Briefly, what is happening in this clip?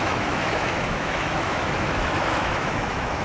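Steady rushing noise of wind and sea water, with a few brief swells of louder wash.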